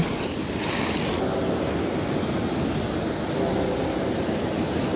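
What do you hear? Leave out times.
Steady outdoor noise, a low rumble like wind on the microphone or distant traffic.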